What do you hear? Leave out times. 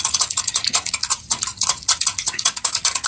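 Wire whisk beating a raw egg in a ceramic bowl, its wires clicking quickly and evenly against the bowl's sides.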